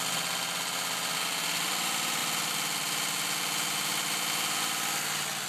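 V8 turbo-diesel engine revved and held at raised speed, with a steady high whine over the engine note; the revs drop away near the end. This is a throttle test for a turbo squeal, which the mechanic takes for a variable-geometry turbo problem.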